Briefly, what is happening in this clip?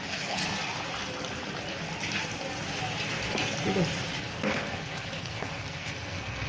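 Potato curry sizzling and simmering in a metal pan, its masala gravy loosened with a little water to finish cooking the potatoes. A wooden spatula knocks against the pan a couple of times.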